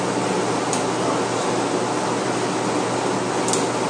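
Steady room noise: an even hiss with a low hum, and two faint short clicks, one about a second in and one near the end.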